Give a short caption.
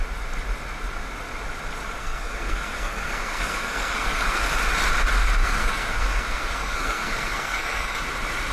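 Whitewater river rapids rushing and splashing around a kayak being paddled downstream.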